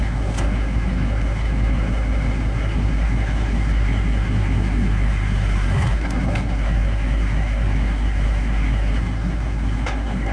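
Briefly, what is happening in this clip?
John Deere skid steer loader's diesel engine running steadily while it works a bale slicer attachment, with steady tones over a deep drone.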